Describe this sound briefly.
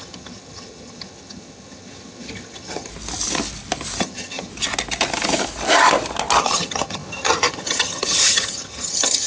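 Small plastic makeup containers handled close up.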